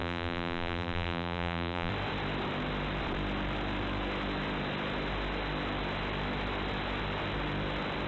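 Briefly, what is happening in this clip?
Loud, steady rushing noise with a low hum from the onboard audio of an FPV model airplane in flight: propeller, motor and wind noise carried over the analog video link.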